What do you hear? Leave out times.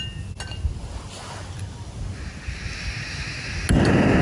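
A few light metallic clinks of camp cookware being handled.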